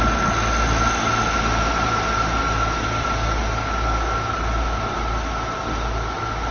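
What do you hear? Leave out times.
South Western Railway Class 158 diesel multiple unit on the move, a low diesel rumble under a steady high whine.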